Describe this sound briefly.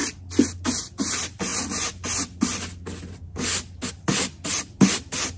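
A hand tool rubbed back and forth over the weathered top plank of an old wooden bench, scraping it down.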